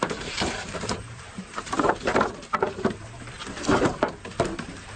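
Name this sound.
wooden sticks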